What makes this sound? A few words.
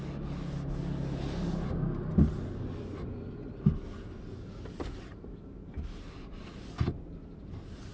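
wiping cloth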